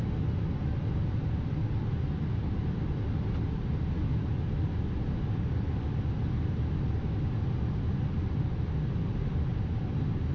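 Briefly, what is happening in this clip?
Steady low rumble inside the cockpit of a parked Airbus A320 before engine start.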